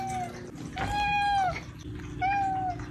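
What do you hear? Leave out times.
Domestic cat meowing over and over.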